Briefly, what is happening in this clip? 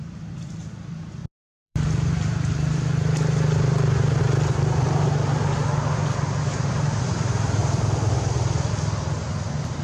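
A steady low motor hum.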